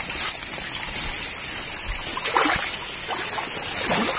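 Shallow forest stream trickling steadily over rocks, a low even wash of water with a few faint soft knocks.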